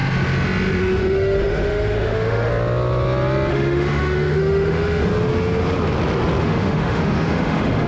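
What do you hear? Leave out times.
Onboard sound of a sport motorcycle at speed on a race track: the engine's pitch rises again and again as it accelerates through the gears, under heavy wind noise on the microphone.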